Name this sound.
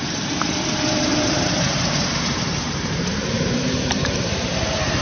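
vehicle engine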